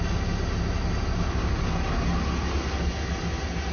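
Okuma MB-5000H horizontal machining center running while its spindle head traverses toward the front of the work area: a steady mechanical hum with a low drone and a thin high whine.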